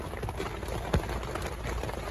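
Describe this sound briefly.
Heavy rain falling on a tent and its rain tarp, heard from inside the tent: a steady, dense patter.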